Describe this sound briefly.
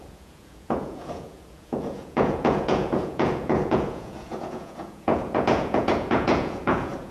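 Chalk tapping and scratching on a blackboard as words are written out.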